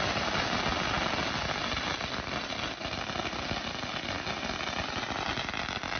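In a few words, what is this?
firecrackers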